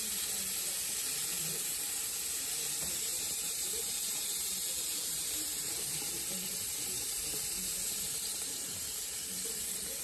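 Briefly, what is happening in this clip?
Half chickens sizzling on the grates of a Weber Q gas grill over open flames: a steady hiss.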